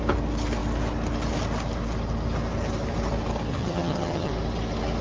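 Concrete mixer truck's engine running steadily as the drum discharges wet concrete down the chute: an even drone with a low rumble and a few held hum tones.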